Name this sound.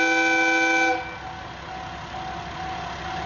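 train horn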